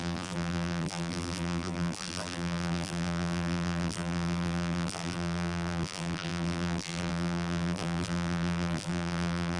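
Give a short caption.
WWII-era US Army truck engine idling steadily.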